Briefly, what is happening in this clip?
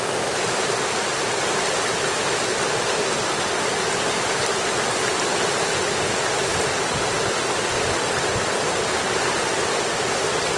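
Fast river rapids rushing steadily, a dense, unbroken wash of whitewater.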